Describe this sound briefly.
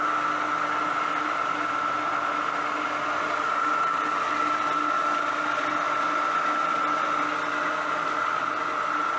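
Wilton VSG Twenty variable-speed drill press switched on and running.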